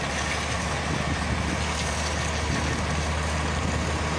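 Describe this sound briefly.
1996 Nissan XE pickup's 2.4-litre four-cylinder petrol engine running as the truck drives slowly around, a steady low hum with road noise.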